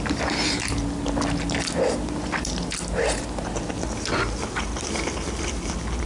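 Close-miked mouth sounds of eating instant noodles: wet chewing and smacking with irregular short clicks, a few sharper ones in the middle. The metal fork stirs the noodles in the cup near the end.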